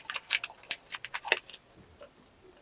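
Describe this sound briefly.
Foil-lined paper wrapper of a small Excellent ice cream piece crinkling as it is peeled open by hand.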